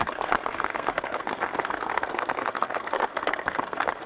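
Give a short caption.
A small crowd applauding, a dense run of hand claps.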